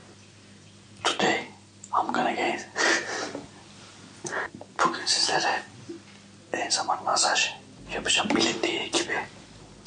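Only speech: a man talking softly in short phrases with pauses between them.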